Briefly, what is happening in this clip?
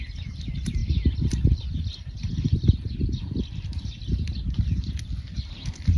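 Outdoor field ambience.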